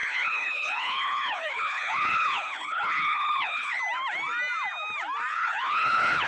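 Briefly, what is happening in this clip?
A group of children shouting and cheering together, many excited voices overlapping without a break.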